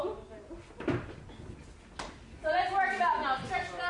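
A dull thump about a second in as a dancer comes down out of a headstand onto a wooden studio floor, and a lighter knock a second later. Then women's voices talking.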